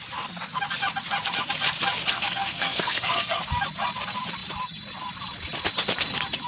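Backyard poultry calling in short repeated calls, with a steady high-pitched whine coming in about two and a half seconds in.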